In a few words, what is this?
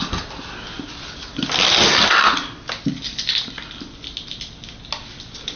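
fried wonton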